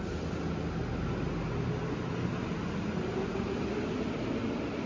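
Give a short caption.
Rubber-tyred metro train's traction motors whining and rising slowly in pitch as the train accelerates, over the steady rumble of the running train.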